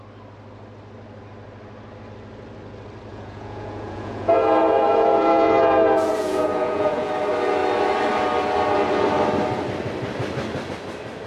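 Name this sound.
train horn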